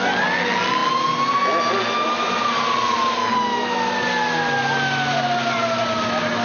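Four-cylinder demolition derby cars running, with a high whine that climbs sharply at the start and then slowly falls over several seconds, and a second whine sliding down partway through.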